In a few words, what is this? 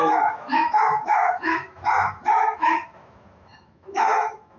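dog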